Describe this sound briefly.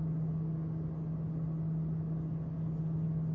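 Cabin drone of a small twin-turboprop airliner in climbing flight: a steady low propeller and engine hum, with a higher overtone that pulses slowly in and out.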